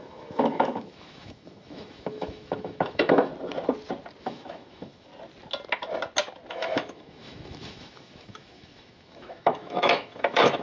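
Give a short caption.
Irregular metallic clinks, knocks and rattles as a motorcycle rear wheel with its sprocket is manoeuvred back into the swingarm and its axle fitted.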